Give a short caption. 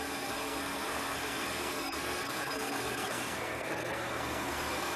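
Small drone's electric motors and propellers whirring steadily and loudly at close range, with a steady hum running through the noise.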